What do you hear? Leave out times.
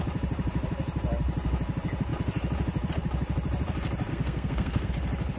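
Side-by-side UTV's engine idling with an even, fast pulse, and a few faint clicks over it.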